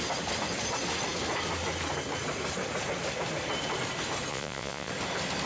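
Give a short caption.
Freight train of empty flat wagons rolling past, a steady running noise of steel wheels on the rails.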